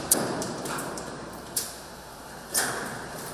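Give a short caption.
A few heavy thuds and scraping knocks.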